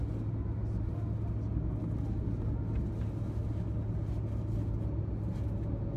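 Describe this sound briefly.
Steady cabin noise of an Airbus A330-200 heard from a window seat beside the engine: its Pratt & Whitney PW4168A turbofans running at idle with a constant low hum, and the airflow hissing underneath.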